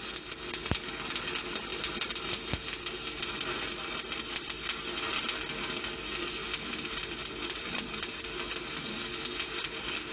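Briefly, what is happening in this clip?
Electric arc welding: the arc crackling and sizzling steadily in a dense stream of fine pops, with a faint steady hum underneath.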